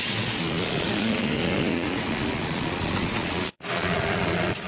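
Workshop noise with an engine running steadily. The sound breaks off for an instant a little past halfway, then a steady motor hum carries on, with a sharp click near the end.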